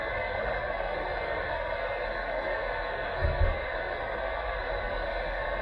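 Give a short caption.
Car driving at about 30 mph, heard from the dashcam inside the cabin.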